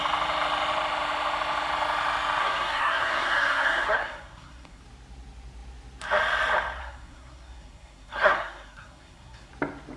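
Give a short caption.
Homemade DC motor, built from screws and powered by a 12 V lead-acid battery, whirring up to speed with a rising pitch.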